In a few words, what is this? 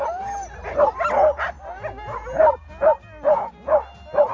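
dogs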